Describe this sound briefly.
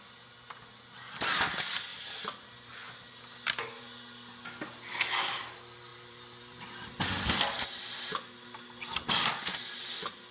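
Vibratory bowl screw feeder buzzing with a steady low hum under loud air hiss.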